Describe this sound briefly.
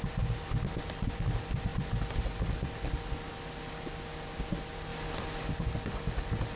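Typing on a computer keyboard: irregular runs of key taps and clacks with short pauses, over a faint steady electrical hum.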